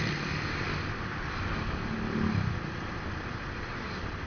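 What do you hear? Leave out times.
Road traffic.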